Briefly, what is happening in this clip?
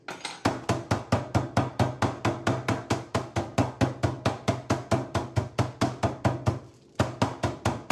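A wooden meat mallet pounds a chicken breast flat through a plastic bag on a plastic chopping board.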